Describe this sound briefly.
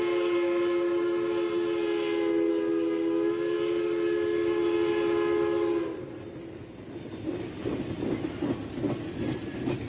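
WMSR 1309, a 2-6-6-2 Mallet steam locomotive, passing with its train: heavy rumbling of the engine and rolling coaches, with a bell ringing.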